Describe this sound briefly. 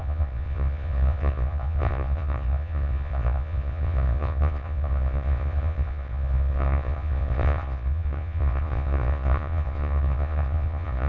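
Subaru Outback driving fast over a rough, rocky dirt track: a loud, steady rumble with frequent knocks and rattles as rocks and the suspension take the bumps.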